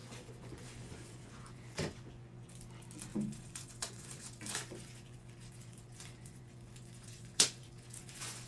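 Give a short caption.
Sealed trading card packs being handled.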